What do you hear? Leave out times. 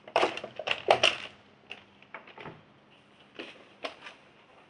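Dry hay and straw rustling and crunching.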